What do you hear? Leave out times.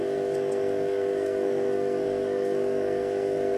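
Steady hum of aquarium pump equipment, several steady tones running at a constant level.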